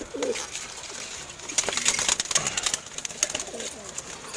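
Domestic pigeons cooing in a loft of wire-mesh cages, with a run of clatter and rustling from about one and a half seconds in as a bird is caught by hand.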